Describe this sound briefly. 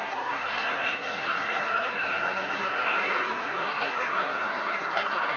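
Boeing 757-200 airliner on approach with gear down.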